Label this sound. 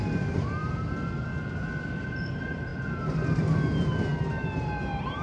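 siren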